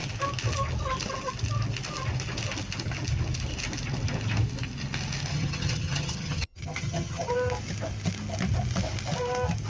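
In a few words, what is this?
chicken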